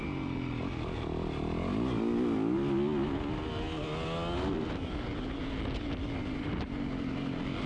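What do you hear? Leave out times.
Yamaha 450 motocross bike's four-stroke single-cylinder engine ridden hard around a dirt track, revving up and falling back again and again as the throttle is opened and closed through the corners and jumps.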